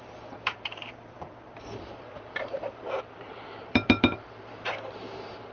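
Metal knife scooping mayonnaise out of a jar and knocking it off against a glass mixing bowl: scattered soft scrapes and clicks, then three quick ringing clinks about three and a half seconds in.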